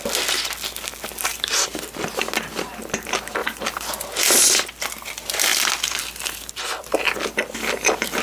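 Close-miked eating of a strawberry crepe filled with whipped cream: bites and chewing with many small irregular clicks, and one louder, longer burst about halfway through.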